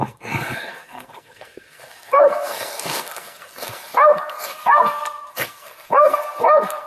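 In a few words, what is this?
dog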